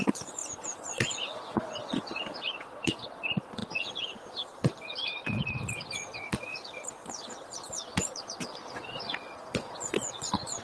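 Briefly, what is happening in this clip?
Football being kicked and passed.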